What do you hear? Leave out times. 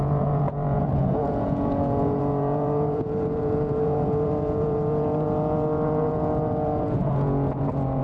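Yamaha MT-09's inline three-cylinder engine through a Yoshimura R55 slip-on exhaust, ridden at road speed. The engine note holds steady in stretches and steps up or down several times with gear changes.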